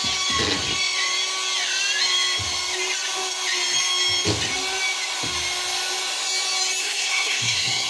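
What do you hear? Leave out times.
Cordless drill driving screws up into a drywall ceiling panel, its motor running in several separate runs with short pauses between screws.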